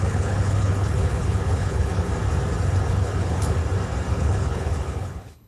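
A steady low rumble with a hiss over it, with a few faint clicks, cutting off suddenly near the end.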